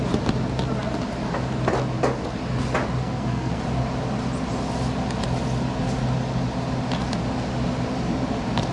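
Steady low mechanical hum with scattered light clicks and knocks.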